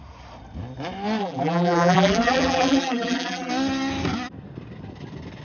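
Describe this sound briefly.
Rally cars at full throttle on a tarmac stage, engines revving hard, the note climbing and dropping back through gear changes.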